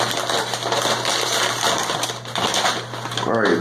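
Paper and plastic packaging rustling and crinkling with small irregular clicks and taps as the contents of an opened cardboard tackle subscription box are handled, over a low steady hum.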